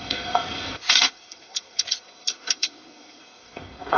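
Hammer tapping the RA axis shaft of a Skywatcher NEQ6 mount back into its housing with the new timing pulley: three hard, quick taps about a second in, then a run of lighter clicks.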